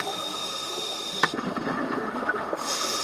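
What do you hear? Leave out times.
Scuba diver breathing through a regulator underwater: repeated breaths, each a rush of hiss and bubbling exhaust, with quieter gaps between.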